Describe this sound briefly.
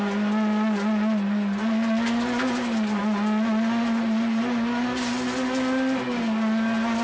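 Peugeot 106 Kit Car's four-cylinder rally engine heard from inside the cabin, held at high revs under load with small rises and falls as the throttle is worked.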